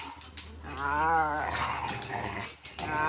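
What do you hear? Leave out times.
Two dogs play-fighting. One lets out two drawn-out, whining growls.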